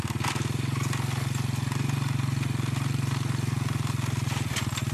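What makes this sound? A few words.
motorcycle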